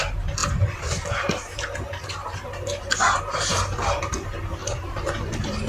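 Close-up eating sounds from a person eating fish in sambal with her fingers: irregular lip smacks, chewing and small wet clicks as food is picked up and put in the mouth.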